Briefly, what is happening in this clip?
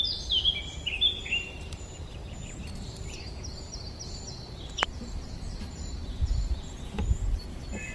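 Kitchen knife slicing green bell peppers on a wooden cutting board.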